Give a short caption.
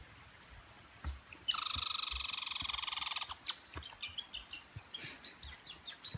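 A wild animal calling in the woods.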